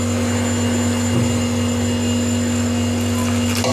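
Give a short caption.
Steady electrical hum made of several fixed tones.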